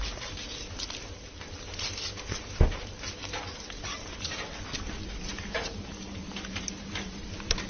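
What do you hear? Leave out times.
Rustling and crinkling of rolled banana-leaf pieces being pulled open by hand, a steady run of small irregular crackles and ticks with a few sharper snaps.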